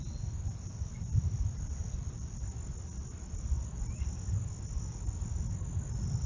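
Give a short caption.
Steady chorus of crickets and other insects trilling at a high pitch, over a low background rumble, with one brief thump late on.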